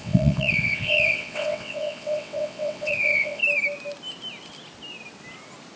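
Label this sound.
birds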